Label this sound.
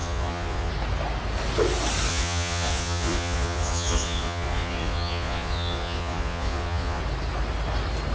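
frying food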